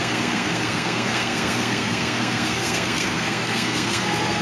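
Steady machine hum with an even hiss, like a room fan or air conditioner running. There are a couple of faint short ticks in the last two seconds.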